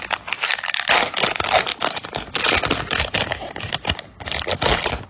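Foil wrappers of Panini Prizm Monopoly basketball card packs crinkling as the packs are handled by hand, and one being torn open: a dense, irregular run of crackles and rips.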